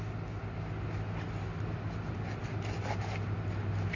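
Silicone spatula stirring thickening glitter-glue slime in a plastic tub: soft scraping and rubbing with small scattered clicks. The slime is forming as the liquid-detergent activator is worked in. A steady low hum runs underneath.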